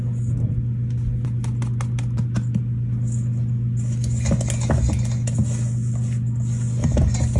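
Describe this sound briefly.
A utensil stirring dry flour mix in a stainless steel bowl: light taps and clicks against the metal.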